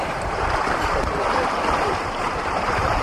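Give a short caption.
Steady rush of water along the hull of a sailing yacht under way, with gusty wind rumbling on the microphone.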